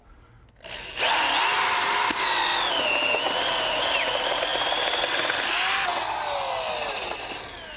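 Cordless drill with a 3/4-inch auger bit boring through a wood-shingled house wall. The motor whine starts about half a second in, runs steadily under load for about five seconds, then falls in pitch and fades as the drill spins down near the end.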